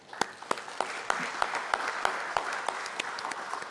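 An audience applauding, with one set of hands clapping close to the microphone in about ten sharp, evenly spaced claps, roughly three a second. The loud claps stop about three seconds in and the applause fades.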